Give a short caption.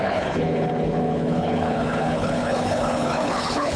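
Live rock concert sound.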